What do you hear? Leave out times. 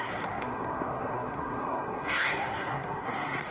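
Crows cawing several times.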